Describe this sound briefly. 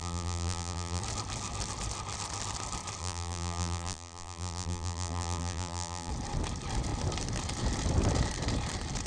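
Wind noise on the microphone and the rattle of a bicycle being ridden over paved and gravel paths.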